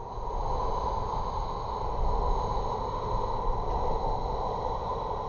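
A steady, airy rushing noise that fades in at the start and holds even, with faint high steady tones over it.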